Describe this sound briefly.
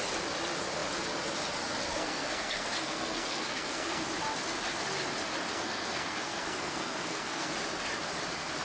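Several LEGO trains running on plastic LEGO track: a steady, even rattle of plastic wheels and wagons rolling over the track, with faint scattered ticks.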